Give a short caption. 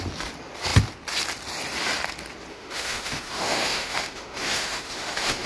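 Footsteps of a person hiking over forest ground at an uneven pace, with scattered crackles underfoot.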